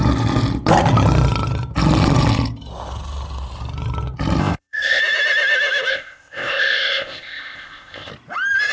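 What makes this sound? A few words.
lion; horse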